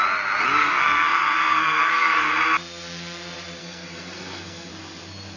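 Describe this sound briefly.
Electric motor and propeller of a small radio-controlled air-propelled boat whining close up, the pitch wavering with throttle.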